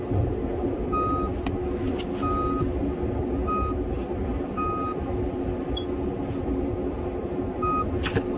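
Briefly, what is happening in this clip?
Compact loader with a snow pusher.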